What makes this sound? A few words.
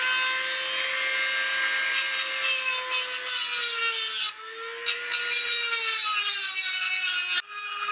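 power tools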